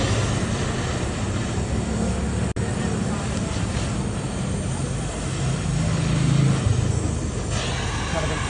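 Gas welding torch burning with a steady hissing roar while a filler rod is fed in, welding spring hooks onto a motorcycle exhaust silencer. The sound breaks off for an instant a little over two seconds in.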